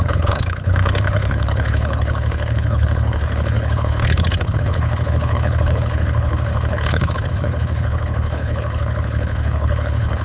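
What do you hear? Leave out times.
Volvo Penta 2003 three-cylinder marine diesel running steadily at idle, with a few brief sharp sounds over it.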